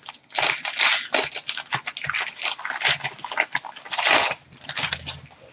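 Trading-card pack being opened and its cards handled: irregular crinkling and rustling of the wrapper and card stock, in quick small crackles that thin out near the end.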